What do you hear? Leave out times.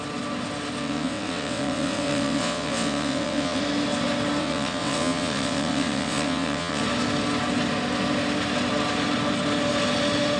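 A 290 hp John Deere 5830 self-propelled forage harvester chopping corn, its engine and chopping machinery running steadily with a strong hum, together with the tractor pulling the silage wagon alongside.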